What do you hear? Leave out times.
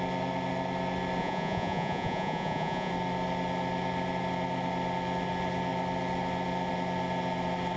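Overhauled Rotax 503 two-stroke twin engine of an ultralight running steadily in cruising flight, a constant even hum.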